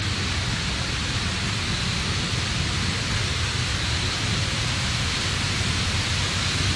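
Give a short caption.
Steady outdoor ambience in woodland.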